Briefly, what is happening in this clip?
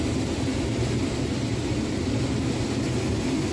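Case IH 2388 combine running steadily under load while harvesting corn, heard inside the cab as a continuous engine and threshing drone.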